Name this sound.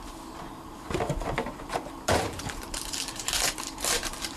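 plastic wrapper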